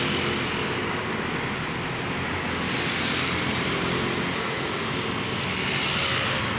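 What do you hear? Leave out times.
Street traffic: cars and scooters passing one after another, the noise swelling and fading with each vehicle.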